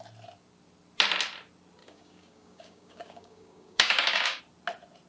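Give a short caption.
Small dice dropped one at a time with chopsticks into a plastic cup and back out onto a wooden table.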